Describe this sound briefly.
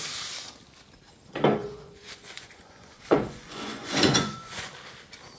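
A cloth rubs and wipes over the faces of a new brake disc to clean off its oily lacquer coating, with a few knocks as the disc is handled.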